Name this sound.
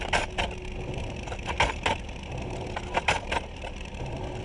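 machinery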